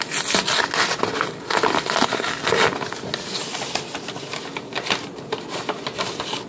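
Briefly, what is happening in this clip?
Paper envelope being torn open and handled.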